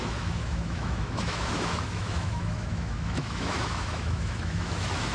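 Steady low hum of a boat motor running, mixed with surf and wind buffeting the microphone.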